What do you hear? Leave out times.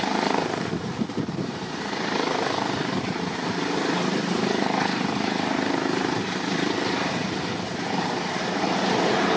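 Airbus H145 air-ambulance helicopter lifting off and hovering low.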